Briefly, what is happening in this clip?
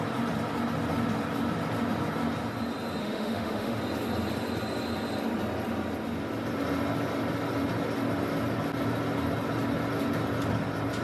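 Metalworking machinery running steadily, loud and continuous.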